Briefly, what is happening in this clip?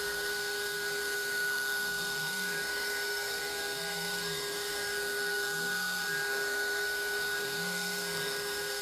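Compact wood router running steadily on a homemade CNC machine as it cuts a piece of maple, a high motor whine over the cutting.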